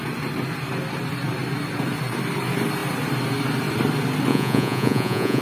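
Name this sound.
truck engine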